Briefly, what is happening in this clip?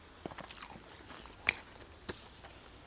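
A person chewing a mouthful of triangle kimbap.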